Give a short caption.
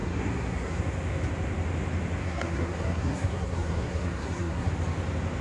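Steady low drone of a passenger ferry's engines, with an even rushing hiss over it.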